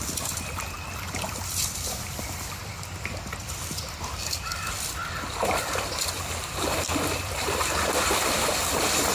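Two Leonberger dogs wading and splashing in a shallow stream over the low rush of the water; the splashing gets busier and louder from about five seconds in.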